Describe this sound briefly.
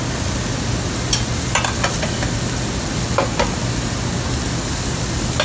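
Chicken paillards and yellow squash slices sizzling on a hot char-grill, a steady hiss, with a few short sharp clicks and taps as squash slices are laid on the grate.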